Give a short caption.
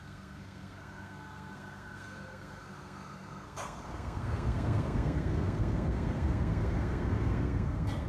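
Large vacuum thermoforming machine running with a steady hum.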